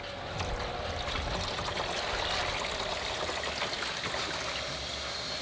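Engine coolant pouring in a stream from the Mini Cooper Countryman R60's disconnected lower radiator hose outlet and splashing into coolant already pooled in a plastic drain pan, a little louder from about half a second in.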